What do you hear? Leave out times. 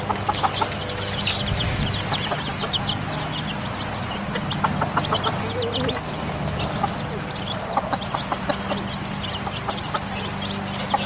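A brood of young chicks, mostly Transylvania Naked Necks, peeping in many short high chirps, with a mother hen clucking among them.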